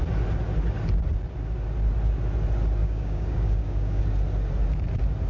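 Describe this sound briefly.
Steady low rumble of a vehicle driving along a road, engine and road noise mixed with wind noise.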